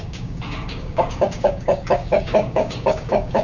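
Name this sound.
chicken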